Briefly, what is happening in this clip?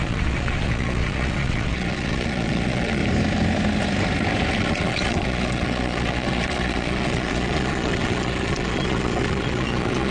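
Nissan Patrol's diesel engine running steadily at low revs as the 4x4 crawls over a rocky track, with scattered clicks and crunches from the tyres on loose stones.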